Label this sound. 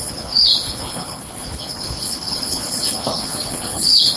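bird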